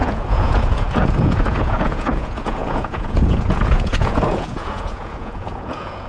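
Mountain bike riding down a rough, dry dirt trail: tyre noise over dirt and rocks with many short rattling knocks from the bike, over a low wind rumble. It eases off about four and a half seconds in.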